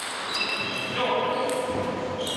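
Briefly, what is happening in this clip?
Table tennis ball clicking off paddles and the table in a rally, each hit a sharp click with a short high ping.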